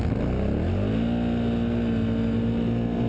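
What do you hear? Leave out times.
Engine of a 2012 Can-Am Outlander 1000 XT ATV fitted with tracks, riding through snow.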